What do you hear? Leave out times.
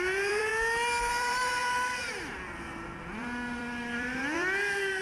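Motor of a toy-grade RC drift car whining as the throttle is worked, its pitch climbing and falling again and again as the car speeds up and slows down.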